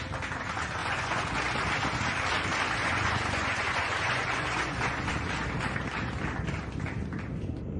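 Applause: many hands clapping in a dense, steady patter that starts suddenly and cuts off abruptly about seven and a half seconds in.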